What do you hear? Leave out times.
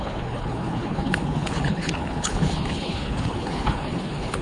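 Steady rumble of a bicycle ride, wind on the microphone and tyres on pavement, with scattered light clicks and ticks.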